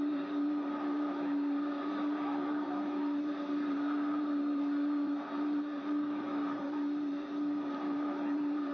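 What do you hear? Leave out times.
A 1500 W vacuum cleaner running, its motor giving a loud, steady hum.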